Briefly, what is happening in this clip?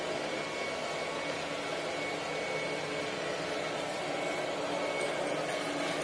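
ILIFE robot vacuum running over a tile floor, picking up sand and dirt.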